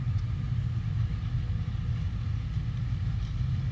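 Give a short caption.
Steady low engine rumble of maize-silage harvesting machinery, a silage truck and a Claas Jaguar 970 forage harvester chopping corn, with a faint steady whine above it.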